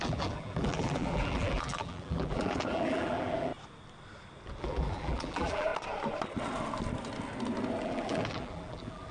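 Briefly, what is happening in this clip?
Freestyle kick scooter rolling over skatepark ramps, its wheels hissing on the surface, with repeated sharp clacks and knocks as the wheels and deck hit and land on the ramps.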